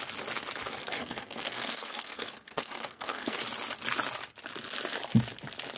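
Clear plastic bag crinkling and rustling as it is wrapped and rolled around a rolled diamond-painting canvas and its packets of diamonds, with a single thump about two-thirds of the way through.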